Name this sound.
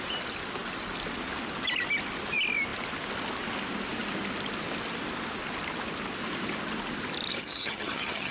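birds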